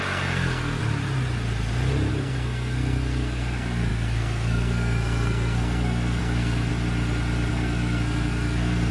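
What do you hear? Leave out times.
BMW E46 M3's S54 inline-six idling just after a start, drawing through a large open 9-inch cone filter and velocity stack.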